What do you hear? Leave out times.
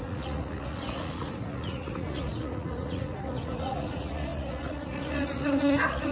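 Bees from a swarm in a brick wall buzzing around the nest.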